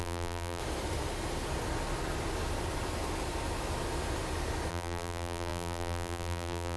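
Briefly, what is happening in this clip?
Steady drone of a Cessna light aircraft's engine and propeller with airflow noise, heard inside the cockpit on approach to land.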